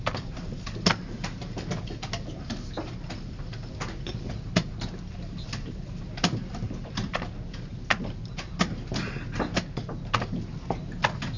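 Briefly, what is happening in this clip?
Chess pieces set down on the board and chess clock buttons slapped in rapid blitz play.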